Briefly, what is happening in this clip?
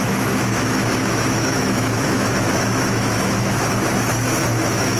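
C-130H Hercules turboprop engines running steadily: a droning propeller hum with a thin high turbine whine above it.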